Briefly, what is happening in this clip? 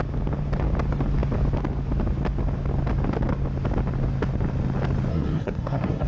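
Motorcycle engine running at highway speed, a steady low hum under heavy wind buffeting on the microphone.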